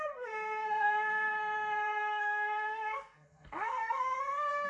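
Siberian husky howling: two long howls. The first slides down and then holds one steady pitch for about three seconds. The second starts about half a second after it and swells and wavers in pitch.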